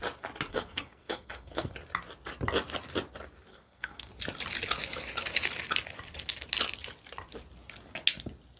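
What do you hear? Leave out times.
Close-miked eating sounds: a wooden spoon clicking and scraping against a large bowl of kimchi bibimbap, and open-mouthed chewing of a mouthful wrapped in roasted seaweed.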